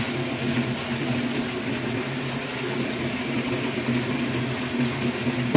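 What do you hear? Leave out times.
Pork and chicken liver with onions sizzling in a frying pan as it is stirred, over a steady motor hum.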